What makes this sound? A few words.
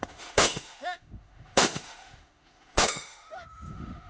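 pistol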